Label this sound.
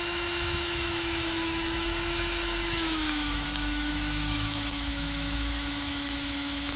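rotary tool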